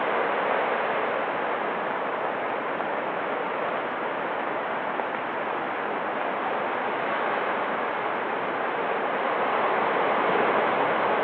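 Steady rushing wash of water: waves washing against a shoreline.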